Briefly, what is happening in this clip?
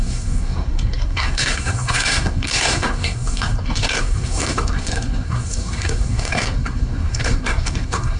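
Jindo dog chewing dried chicken feet.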